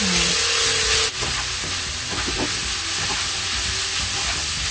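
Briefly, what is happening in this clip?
Bitter melon pieces sizzling in a hot frying pan with pork and onion as a slotted spatula stirs them in, with a few light spatula scrapes.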